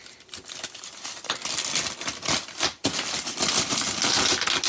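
Small parts being handled on a wooden workbench: irregular light clicks and clatter, with a louder rattling burst about four seconds in.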